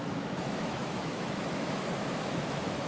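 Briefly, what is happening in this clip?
A cruise ship's wake rushing and churning steadily behind the stern, stirred up by the propellers.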